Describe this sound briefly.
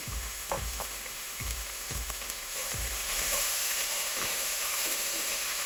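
Hot oil sizzling in a pot as green chilies, ginger, garlic and whole spices fry.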